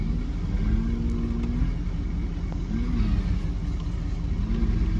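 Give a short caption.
Off-road vehicle engine running under a steady low rumble, its pitch rising and falling a few times with the throttle.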